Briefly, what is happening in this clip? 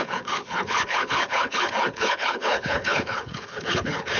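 A hand rasp stroked quickly and repeatedly along a wooden guitar neck, scraping wood to round the neck over.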